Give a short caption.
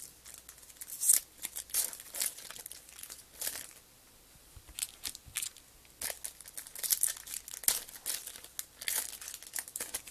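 Plastic sports-card pack wrappers crinkling and being torn open, with the rustle and slide of cards being handled, in irregular quick crackles.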